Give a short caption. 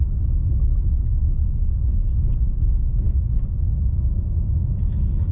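Steady low rumble of a car's tyres and engine, heard from inside the cabin while driving along a rough, patched road, with a few light knocks.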